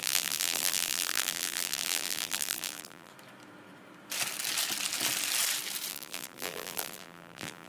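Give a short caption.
Lens packaging being opened by hand: rustling and crinkling with small clicks and knocks from handling.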